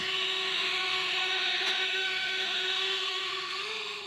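Quadcopter drone's propellers and motors whining steadily in flight, the pitch rising slightly near the end.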